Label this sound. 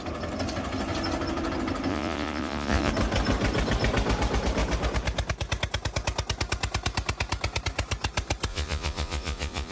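tractor engine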